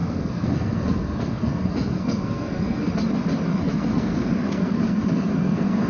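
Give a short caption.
Shimla narrow-gauge toy train running, heard from an open carriage window: a steady rumble of wheels on the rails, with repeated clicks over the rail joints.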